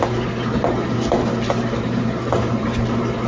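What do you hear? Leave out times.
Light clinks and knocks of rusty steel clutch control parts being handled on a metal workbench: about half a dozen short sharp ticks over a steady low hum.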